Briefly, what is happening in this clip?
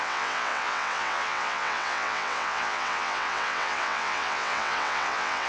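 Studio audience applauding steadily, heard on a 1940s radio broadcast recording.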